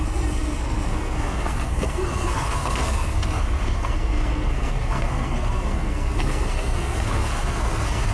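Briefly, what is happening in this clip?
Slow city traffic heard from a moving e-bike: a steady low rumble of car engines and tyres, with engine pitch rising and falling now and then and a few short knocks.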